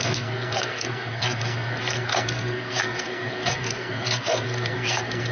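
Light metallic clicks and taps of a spring-release portion scoop as batter is scooped from a steel bowl and released into a metal mini muffin pan, repeated a bit more than once a second, over a steady low hum.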